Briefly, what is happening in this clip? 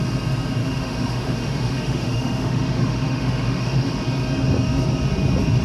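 Shipboard machinery running steadily: a low drone with a hum of several steady tones over it, unchanging throughout.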